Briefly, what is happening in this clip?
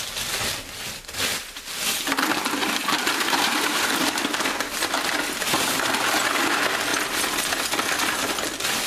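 Ice cubes poured from a plastic bag into a plastic bucket, clattering and clinking against one another in a long continuous pour.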